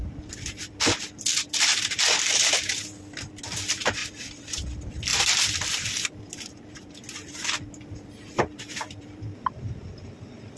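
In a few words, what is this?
baking paper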